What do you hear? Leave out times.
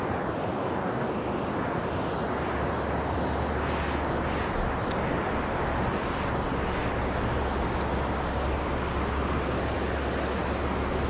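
Fast river riffle rushing close by, a steady even hiss of moving water.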